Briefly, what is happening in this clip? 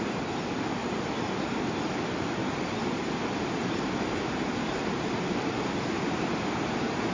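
Steady, loud rush of a flowing river, an even noise with no break.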